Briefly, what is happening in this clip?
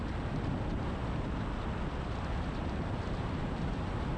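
Steady road and wind noise of a car driving along at an even speed, with no changes in pace or gear.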